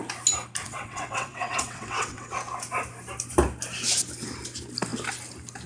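Dog panting while it plays, with scattered short clicks and scuffs and one thump about three and a half seconds in.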